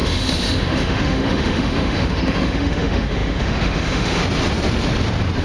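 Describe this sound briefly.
Mixed freight train's cars (gondolas, hoppers and tank cars) rolling steadily past: continuous rumble and clatter of steel wheels on rail.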